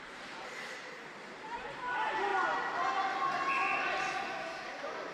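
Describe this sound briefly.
Ice hockey game in progress: players' and spectators' voices calling and chattering over the play, with scattered sharp knocks of puck and sticks against the boards and ice.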